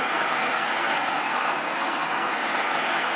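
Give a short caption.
Hand-held gas torch burning steadily with an even hiss as its flame heats aluminum to about 735 degrees, the point at which the brazing rod will melt.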